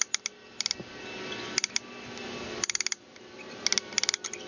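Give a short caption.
Small ball-peen hammer and pliers working a perforated metal starter screen against a steel vise: runs of quick, light metallic taps and clinks as the screen's inner flange is reshaped.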